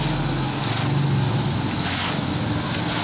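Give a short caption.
Radish-stuffed paratha frying in oil on an iron tawa.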